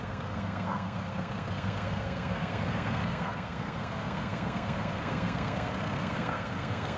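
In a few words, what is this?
diesel locomotive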